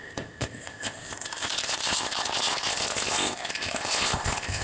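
Foil wrapper of a 2022 Bowman Platinum baseball card pack crinkling as it is torn open by hand. The crackle builds after a quiet first second and runs in dense, uneven bursts until near the end.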